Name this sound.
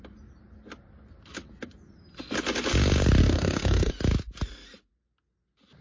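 impact driver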